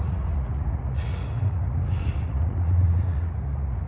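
A person breathing close to the microphone, two breaths about a second apart, over a steady low hum.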